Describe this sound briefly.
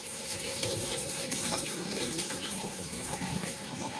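Juice squeezed from salted grated green papaya poured from a metal basin through a plastic strainer, a steady stream splashing into a stainless steel sink.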